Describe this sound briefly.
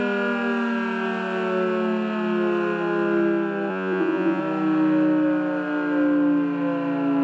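Federal Signal 3T22 electromechanical siren sounding its noon blast.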